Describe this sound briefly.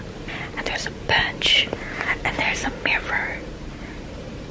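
Whispering voices in short back-and-forth phrases.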